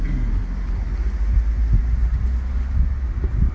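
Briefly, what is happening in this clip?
Wind buffeting a phone's microphone, a steady low rumble, with faint voices beneath it.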